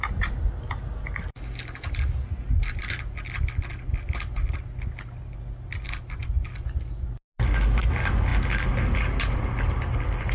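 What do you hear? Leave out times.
Cats crunching dry kibble from a plastic tray: a rapid, irregular clatter of chewing and pellets clicking against the plastic, over a steady low rumble.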